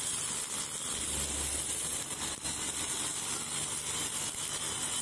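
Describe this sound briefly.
Honda GX35 four-stroke engine of a backpack brush cutter running steadily at cutting speed, its 2.2 mm nylon line swishing through roadside grass.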